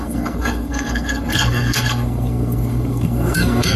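Two metal spoons scraping against each other as dumpling dough is pushed off one spoon with the other, with a few light clicks. A low steady hum comes in partway through.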